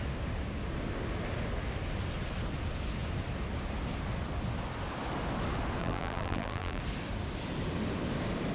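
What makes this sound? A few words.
ocean surf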